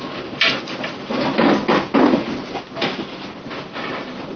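Multimeter test leads being handled and fitted together: several short plastic clicks in the first half, then quieter rubbing as an accessory lead is pushed onto a probe.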